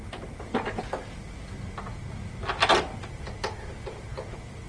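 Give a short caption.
Scattered light clicks and knocks from a walk-behind mower's handle being extended and worked into its mounting bracket.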